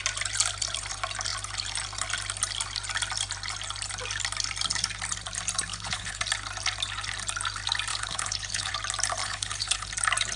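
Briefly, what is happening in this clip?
PetSafe Drinkwell pet fountain running: water trickling and dripping steadily over a low, even pump hum. A cat laps at the water now and then, adding fine irregular ticks.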